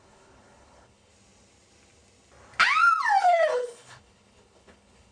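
A single high wailing cry, starting about two and a half seconds in and falling steadily in pitch for about a second and a half.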